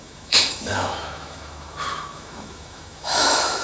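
A single sharp finger snap about half a second in, then a breathy exhale like a sigh near the end.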